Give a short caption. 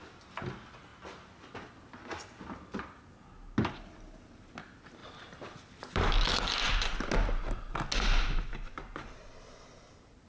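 Scattered knocks, clicks and rustles of someone moving about a room and handling things: a door, and keys being set down.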